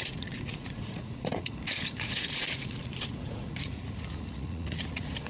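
Plastic wrapping crinkling and crackling as a sealed small product box is torn open by hand, in short bursts during the first half, then faint handling.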